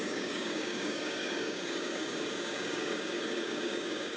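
Hitachi TRK-8240RM boombox radio giving out loud, steady static hiss while it is tuned between stations.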